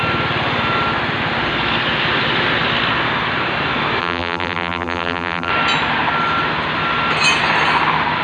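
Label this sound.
vehicle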